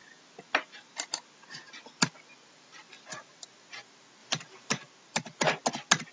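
Computer keyboard typing: a scattered run of separate keystrokes with short pauses between them, coming faster and louder near the end.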